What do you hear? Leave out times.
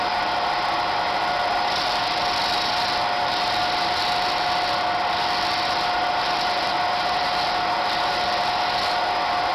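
Bench motor spinning a sanding disc with a steady high whine, grinding sperm whale jawbone.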